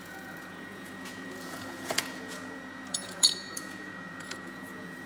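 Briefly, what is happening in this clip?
An induction heater hums steadily on standby with a constant faint high tone, and metal tools clink a few times.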